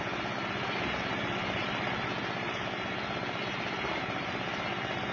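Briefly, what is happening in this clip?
A cement mixer's small stationary engine running steadily and loudly.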